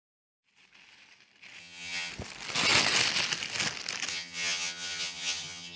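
Thin plastic takeaway bags being handled and pulled open, crinkling and rustling, starting about half a second in and loudest around the middle.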